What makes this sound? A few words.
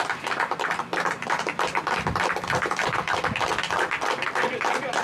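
clapping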